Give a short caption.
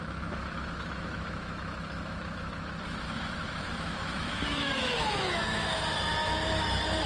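Off-road vehicle's engine idling.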